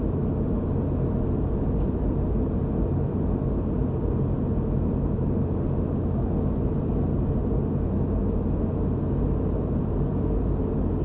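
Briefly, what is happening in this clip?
Steady cabin noise of a Boeing 717-200 airliner in flight, heard from a window seat: an even, unchanging rush with a low hum from its two tail-mounted Rolls-Royce BR715 turbofans.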